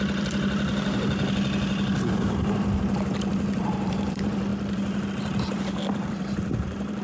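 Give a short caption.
Boat motor running steadily with a constant hum, pushing an inflatable boat at slow trolling speed.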